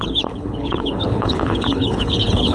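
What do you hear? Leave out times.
A brood of domestic chicken chicks peeping nonstop, many high chirps overlapping.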